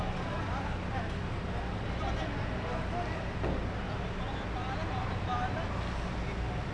Soundscapes > Other
250801 192132 PH Ferry boat loading then leaving
Ferryboat loading, then leaving. I made this recording in the harbour of Calapan city (Oriental Mindoro, Philippines), from the deck of a ferryboat. One can hear the vehicles (cars, motorcycles and trucks) loading the ship while people are talking and shouting on the pier. When finished, the gates of the ship are activated (at #9:59) and closed, while the horn can be heard at #10:17 I really like this last part ! ;-) Recorded in August 2025 with a Zoom H5studio (built-in XY microphones). Fade in/out applied in Audacity.
harbour, motorcycles, squeak, vehicles, boom, Philippines, ferry, machinery, pier, load, heavy, noisy, port, engine, ship, field-recording, squeaking, loud, machine, Calapan-city, ferryboat, cars, voices, trucks, loading, atmosphere, bang, noise, boat, siren